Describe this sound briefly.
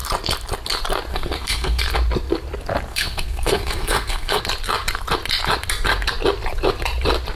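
A person chewing food close to a clip-on microphone: a continuous run of small crunching and mouth clicks.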